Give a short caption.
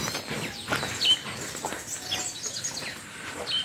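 Small birds chirping in short, scattered high calls, with a few faint clicks.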